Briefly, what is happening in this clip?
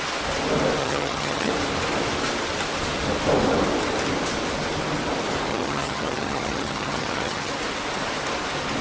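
Steady, heavy rainfall in a rain storm.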